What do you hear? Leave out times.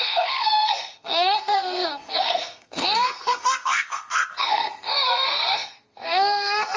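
A baby laughing in long bouts of high, wavering laughter, breaking off briefly between them.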